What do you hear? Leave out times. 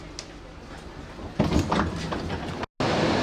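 A Berlin U-Bahn IK train's sliding doors opening with a loud clatter after the open button is pressed. After a cut, a Berlin U-Bahn A3L92 train runs along the platform with a steady, loud rumble.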